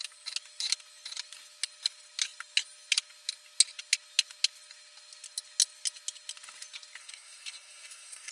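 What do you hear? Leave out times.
Glass bottles and drinking glasses being set down on wooden shelves: a quick, irregular run of sharp clinks and knocks.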